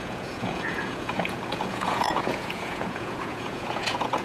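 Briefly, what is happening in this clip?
A few sparse light clicks and taps of small hard objects being handled.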